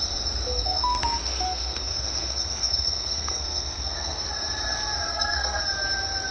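Night insects, crickets among them, chirring steadily in a high continuous pitch, over a faint low rumble.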